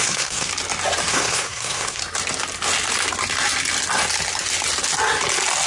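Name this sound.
plastic packaging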